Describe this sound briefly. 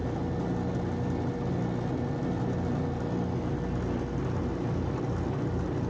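A 1/2-horsepower, 110-volt electric motor runs steadily, driving a re-wound alternator: a continuous low hum with a thin, steady higher tone. The motor is working under heavy load.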